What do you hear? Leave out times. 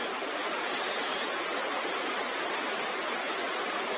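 Water rushing steadily over a river weir, the river swollen by typhoon rain and the weir's roar at its loudest.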